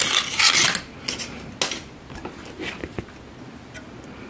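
Aluminium foil crinkling and rustling as it is pulled out from among the radio chassis wiring, loudest just before a second in, followed by a few light clicks and taps of handling.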